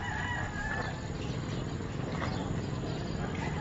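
A rooster crowing faintly, one call of just under a second near the start, with a few fainter short animal calls after it over a low steady rumble.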